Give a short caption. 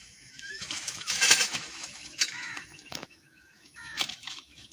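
Rustling and scuffling of grass, plastic bags and cloth with a few sharp knocks as a freshly caught fish is handled and laid on the ground.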